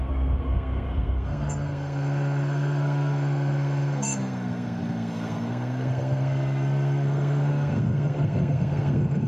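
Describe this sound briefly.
A vehicle's engine running while driving along a road, its pitch rising and falling with the throttle.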